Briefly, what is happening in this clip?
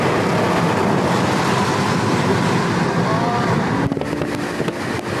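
Car driving on a wet road in the rain, heard from inside the cabin: a steady rush of tyre and rain noise.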